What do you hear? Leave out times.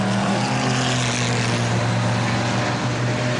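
Racing car engines at full throttle passing on a circuit, among them the Chrysler Viper GTS-R's 8.0-litre V10. Several engine notes climb and break with gear changes.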